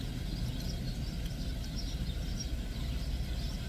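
Steady low rumble of background noise heard from inside a parked vehicle, with a few faint high chirps.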